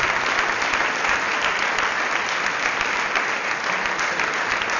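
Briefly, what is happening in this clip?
Audience applauding steadily.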